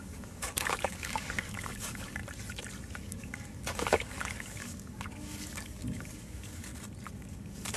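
Soft sand-cement chunks crumbled by hand under water in a plastic tub: wet sloshing and splashing with scattered gritty crunches, the sharpest about four seconds in.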